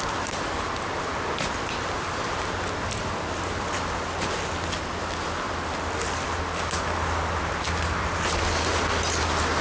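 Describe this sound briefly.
Short-handled shovel digging into damp, peaty turf.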